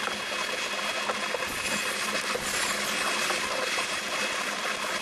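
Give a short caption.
Crinkly rustling and crackling of a thin black plastic insulating sheet being peeled back and handled inside an opened laptop, with scattered small clicks and ticks of fingers and tools on the parts.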